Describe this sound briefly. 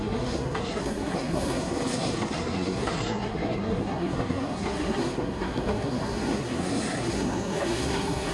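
R46 subway train rolling along an elevated track into the station, its steel wheels clacking over rail joints with repeated knocks and squealing in short high-pitched spells. The rumble swells as the cars come close and stays loud as they pass alongside.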